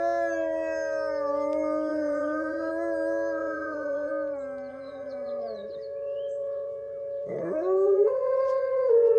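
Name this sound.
dog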